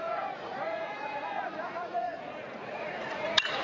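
Ballpark crowd murmur with voices calling out. About three and a half seconds in comes a single sharp crack of a metal college bat striking the pitch for a home run.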